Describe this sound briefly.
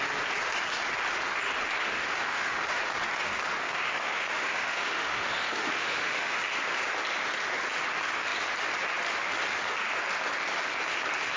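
Concert audience applauding steadily: a full house clapping without a break.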